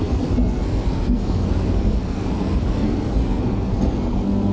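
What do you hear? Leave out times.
Hong Kong electric double-decker tram running along street track, heard from inside at the front: a steady low rumble of wheels on rail with a faint electric motor hum.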